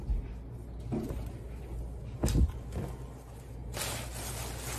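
Clothes and a plastic shopping bag being handled: a few soft knocks, the loudest a low thump about two and a half seconds in, then plastic bag rustling from about four seconds in.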